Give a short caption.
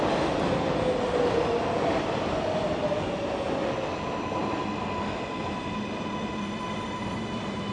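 An R188 subway train on the 7 line pulling into an underground station.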